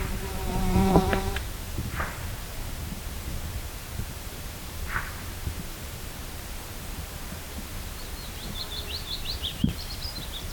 Soundscapes > Nature
nature in Norway
bee, fly, norway